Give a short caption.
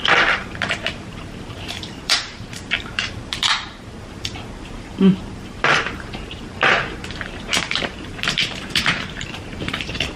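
Snow crab leg shells cracking and snapping as they are broken apart by hand.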